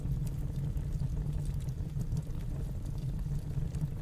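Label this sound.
wood fire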